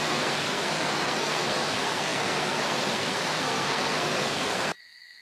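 Video-feed static: a steady hiss of signal noise while the link is being established, cutting off suddenly about four and a half seconds in as the picture comes through.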